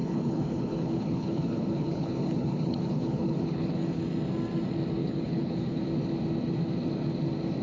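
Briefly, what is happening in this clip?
Airbus A319 jet engines running steadily, heard inside the cabin as an even hum while the airliner taxis.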